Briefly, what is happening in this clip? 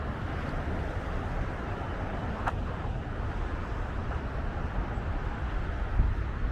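Steady road traffic noise from a busy multi-lane highway, vehicles passing continuously.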